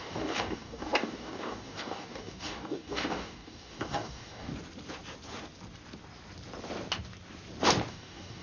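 Rustling of a flying suit and life jacket with scattered small clicks and knocks of clips and buckles being fastened, and two louder knocks near the end.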